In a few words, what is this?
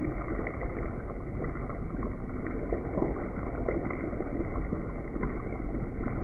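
simmering sauce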